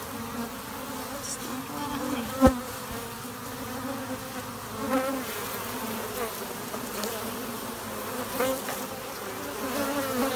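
A mass of Africanized honey bees buzzing steadily at the hive entrance, with louder swells as single bees pass close, about halfway and near the end. One sharp tap sounds about two and a half seconds in.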